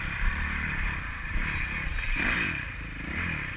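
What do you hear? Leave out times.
Honda CRF four-stroke motocross bike engine, heard from on the bike, revving up and falling back over and over as the rider accelerates, shifts and brakes along the dirt track.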